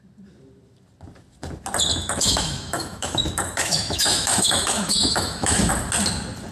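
Table tennis rally: the ball clicking sharply off the bats and the table, about two hits a second. It starts about one and a half seconds in, after a near-silent moment while the serve is set up.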